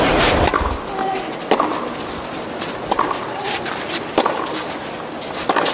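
Tennis rally: the ball is struck by rackets four times, sharp pops about every second and a quarter, over a low steady crowd-and-court background. A louder noisy stretch fades out about a second in.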